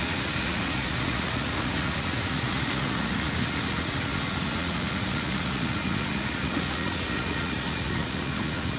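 Tasrail diesel-electric locomotives passing at a level crossing, their engines running with a steady low hum that drops away about six and a half seconds in as the lead units go by.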